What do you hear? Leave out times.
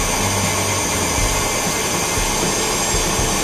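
Stand mixer running steadily with its wire whisk, beating Swiss meringue in a glass bowl as cubes of butter are added to turn it into buttercream.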